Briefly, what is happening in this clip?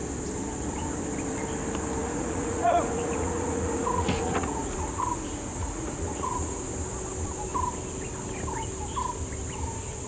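Forest ambience: a steady high insect drone with repeated short bird calls and a few sharper, louder calls.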